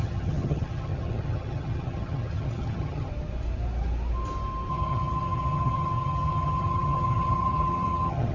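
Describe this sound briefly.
BART train heard from inside the car while arriving at a station.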